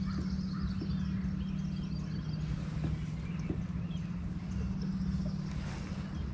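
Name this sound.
trolling motor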